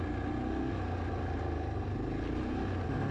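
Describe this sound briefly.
Yamaha TT-R230 dirt bike's single-cylinder four-stroke engine running steadily while riding a dirt trail.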